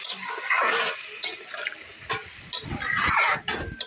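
A metal spatula stirring a watery curry in a metal wok (karai), the liquid sloshing in two longer swells, with several sharp clinks of the spatula against the pan.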